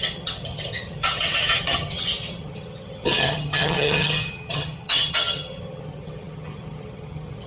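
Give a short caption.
Mixer-grinder jar being emptied of coarsely ground bhakri into a steel plate: a run of quick metallic clinks and knocks.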